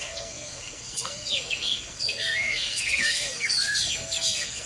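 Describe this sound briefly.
A chorus of several wild birds calling and singing: many short chirps and quick whistled notes, with a series of low, arched notes repeating underneath. A steady high-pitched tone runs throughout.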